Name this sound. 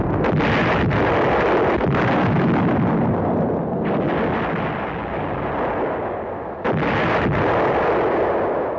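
artillery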